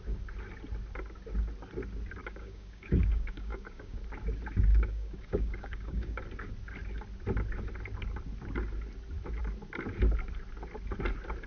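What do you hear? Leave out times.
Sea water slapping and knocking against the hull of a paddle ski, with a steady low rumble and irregular thumps.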